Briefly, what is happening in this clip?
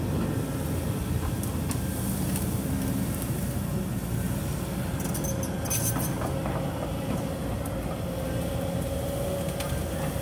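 Kobelco SK140 crawler excavator's diesel engine running steadily under load as its bucket works through cleared brush and soil.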